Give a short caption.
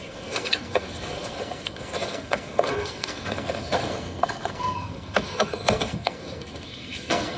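Scattered plastic clicks and rattles from hands handling a wiring harness in corrugated plastic conduit and working its clips loose on an engine.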